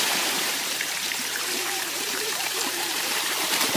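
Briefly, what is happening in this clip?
Steady rushing and splashing of swimming-pool water as children wade and play in it, with faint children's voices here and there.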